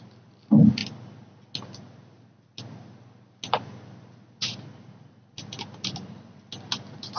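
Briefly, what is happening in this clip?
Computer mouse clicks and keyboard taps while placing pen-tool anchor points in Photoshop.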